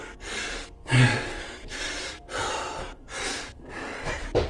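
A man breathing hard and fast, out of breath from sustained exertion: quick heavy breaths in and out through the mouth, about one and a half a second, with a louder, deeper gasp about a second in.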